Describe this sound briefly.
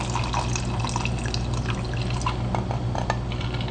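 Rum poured from a bottle over ice cubes in a glass, the pour steady and the ice crackling and clinking with many small clicks, over a constant low electrical hum.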